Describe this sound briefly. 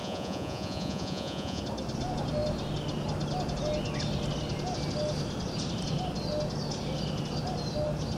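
Wild birds chirping and calling.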